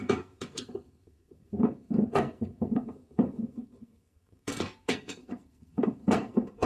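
Hand screwdriver driving screws into a steel TV wall-mount bracket: irregular metallic clicks and scrapes as the screws turn and the bracket pieces shift against each other.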